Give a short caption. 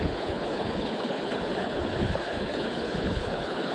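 Creek water rushing and gurgling, heard through a camera held under the surface, with irregular low bumps of water moving against it.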